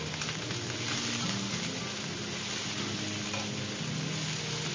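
Sliced onions sizzling in hot oil in an aluminium kadhai, stirred with a perforated metal spoon that scrapes and clinks against the pan. The onions are being fried until light brown.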